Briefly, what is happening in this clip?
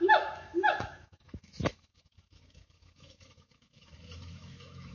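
Siamang gibbons singing.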